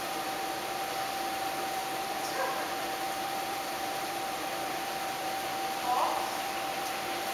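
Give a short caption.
A steady high-pitched hum runs throughout, with about four short vocal calls scattered among it.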